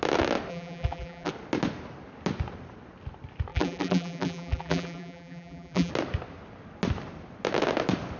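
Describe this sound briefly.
Aerial fireworks shells bursting in a steady series of sharp bangs, each trailing off briefly.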